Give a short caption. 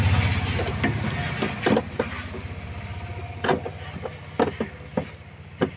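Sharp metallic clicks and knocks as a new clutch master cylinder is worked into place on the firewall.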